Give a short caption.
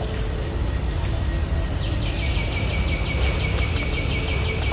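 Forest insects calling.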